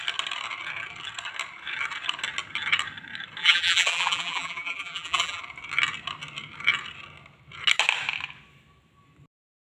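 Small plastic balls rolling round clear plastic funnel bowls of a marble run, a continuous rattling whir full of quick clicks, with louder clatters about 4, 6 and 8 seconds in as balls drop through the spout into a toy dump truck's pile of balls. It dies away near the end.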